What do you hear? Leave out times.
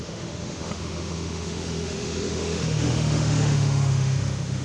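Road traffic going past.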